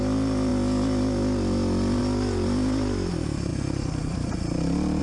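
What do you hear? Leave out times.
Suzuki DR350SE dirt bike's single-cylinder four-stroke engine running under way, its pitch rising and falling with the throttle.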